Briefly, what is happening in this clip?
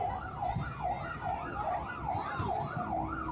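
Emergency vehicle siren in a fast yelp.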